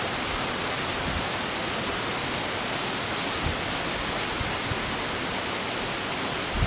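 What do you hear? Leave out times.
Steady rush of churning water from the Bono tidal bore, a breaking wave front travelling up the Kampar River.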